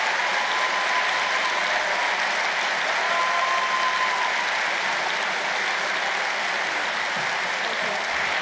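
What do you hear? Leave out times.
A large audience applauding steadily, with no break.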